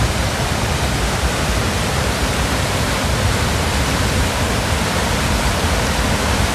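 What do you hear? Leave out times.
Fast, muddy water rushing in a concrete canal and churning into a culvert mouth: a loud, steady, unbroken rush of turbulent water.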